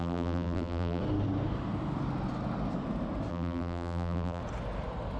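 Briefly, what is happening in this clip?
Street ambience recorded from a moving bicycle: a steady rumble of road and wind noise on the microphone with traffic around, broken by a few sharp clicks and rattles.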